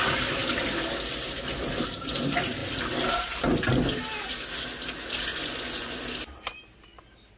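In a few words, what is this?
water tap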